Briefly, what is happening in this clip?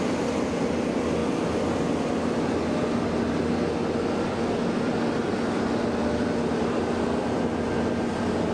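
Liebherr articulated dump trucks driving over a bumpy test track: steady diesel engine and running noise.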